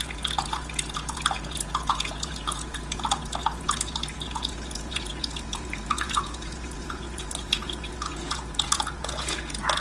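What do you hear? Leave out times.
Coffee trickling and dripping from the spout of a Cuisinart SS-15 single-serve brewer into a ceramic mug, with many small irregular drips over a low machine hum.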